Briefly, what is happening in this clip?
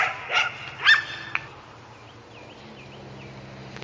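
A dog barking.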